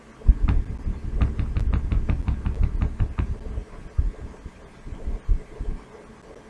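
Computer mouse scroll wheel ticking in a quick run, about six ticks a second for two seconds, over low muffled thumps on the microphone; a single mouse click near the end.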